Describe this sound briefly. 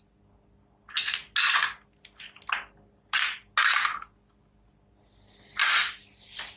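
Plastic case of a power-supply adapter being pried and pulled apart by hand: irregular sharp cracks and clicks as the plastic shell comes away from the metal-shielded board.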